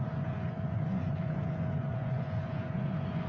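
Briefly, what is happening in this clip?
A steady machine hum with a constant whining tone running through it, even and unchanging in level.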